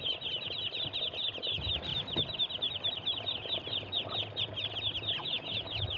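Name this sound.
ducklings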